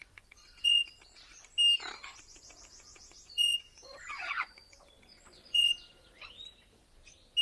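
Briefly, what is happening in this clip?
Green-cheeked (red-crowned) Amazon parrot calling.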